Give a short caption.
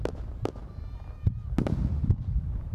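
Aerial firework shells bursting one after another, each a sharp report with a low rumble trailing between them.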